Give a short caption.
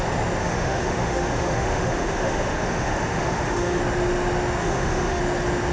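Metro-North commuter train standing at a station platform, its onboard equipment giving a steady loud hum and rumble with one held tone running through it. A couple of faint clicks stand out.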